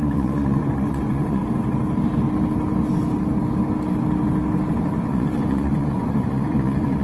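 Steady low mechanical hum, unchanging throughout, with a faint constant tone above it.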